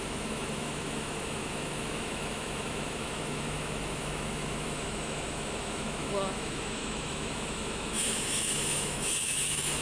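Steady low hum of a light-rail station beside a train standing at the platform, with two short bursts of hiss near the end.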